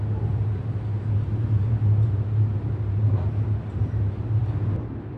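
Moving passenger train heard from an open coach doorway: steady low rumble of wheels running on the track, with a few faint clacks near the end.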